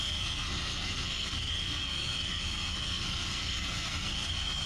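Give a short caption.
Handheld gas torch burning with a steady hiss, held on a leaking, water-wet pipe joint to heat it for soldering.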